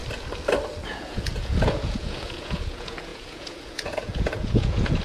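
Wind rumbling unevenly on the microphone of a gravel bike riding down a gravel road, with the tyres crunching over loose stones and scattered sharp clicks and rattles from the bike.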